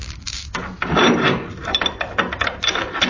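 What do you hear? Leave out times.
Steel bolts, washers and flat-bar brake hanger parts clinking and rattling as they are handled and fitted together on a steel bench, a bolt being pushed through a hanger's hole.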